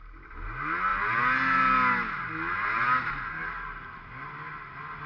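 Ski-Doo snowmobile's 600 two-stroke engine revving hard in deep powder. It climbs in pitch about half a second in and holds high, dips, revs up again, then eases off to a lower, steadier pitch.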